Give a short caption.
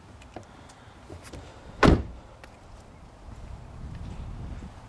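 A 2011 Nissan Leaf's front door being worked: handle and latch clicks as it opens, a few scattered knocks and clicks.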